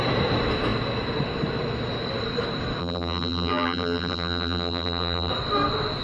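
Passenger train coaches rumbling along the rails as the train moves away, with two short train horn blasts about three and a half and five and a half seconds in.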